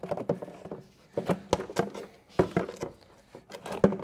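Plastic air cleaner box and ribbed rubber intake duct being pulled up and moved by hand: a string of irregular knocks, clicks and scrapes of hard plastic.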